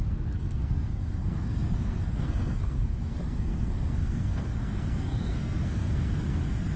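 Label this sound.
wind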